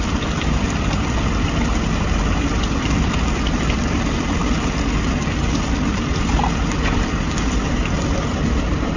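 Thick curry sauce simmering and bubbling in a frying pan, a steady soft sizzle, with fresh cream added and stirred in with a spoon in the second half.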